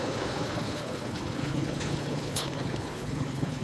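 Indistinct voices over a steady noisy background, with one sharp click about two and a half seconds in.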